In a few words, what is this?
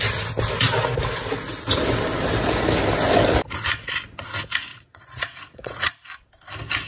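knife chopping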